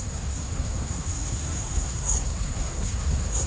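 Background nature soundscape: a bird giving short, high, falling chirps about a second apart, with one brief high trill a little after half a second in, over a steady low rumble.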